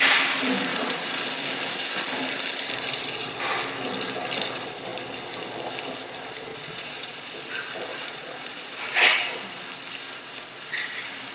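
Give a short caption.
Stick-welding arc from a 3/32-inch 7018 electrode burning along a steel plate in the horizontal position: a steady crackle and sizzle with a few louder pops. The arc is held tight on the final cap pass to keep the top edge from undercutting.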